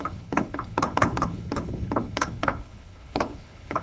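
Chalk tapping and scraping on a chalkboard as someone writes: about a dozen short, sharp, irregular taps, thinning out near the end.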